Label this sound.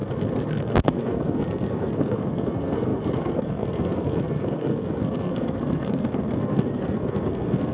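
wind noise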